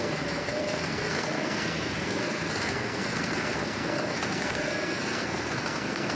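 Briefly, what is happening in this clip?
Many classic racing motorcycles running at once, a loud, steady mass of engine noise.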